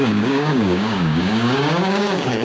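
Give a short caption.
Hyundai i20 rally car's turbocharged 1.6-litre four-cylinder engine driven hard, revving up and down through the gears. Its pitch rises and falls repeatedly, with short dips as the driver lifts off.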